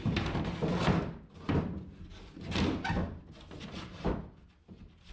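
Quarter-inch plywood side panel knocking and thudding against the metal hull and floor of a jon boat as it is pushed into place, a string of irregular knocks about half a second to a second apart.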